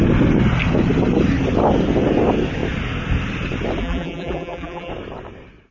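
Outdoor ambience with wind on the microphone and faint crowd noise, fading out steadily to silence.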